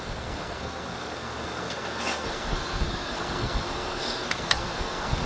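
Steady ventilation fan noise with a faint low hum. Near the end come a few light clinks of a metal spoon against a ceramic plate.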